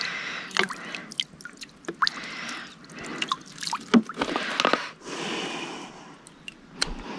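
Water poured in short splashes from a plastic water bottle over hands and a knife blade to rinse off mud, with several sharp clicks and crinkles from the bottle and knife being handled.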